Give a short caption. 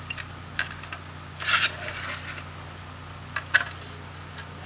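Hands handling a small desktop network switch, fingers rubbing and gripping its case as it is turned over: a few soft rubs and several light clicks.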